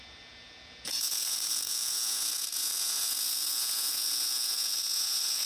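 Wire-feed (MIG) welder arc struck about half a second in, then running as a steady loud hiss while a bead is laid to weld a cut-out section back into a steel truck frame. A low hum comes before the arc starts.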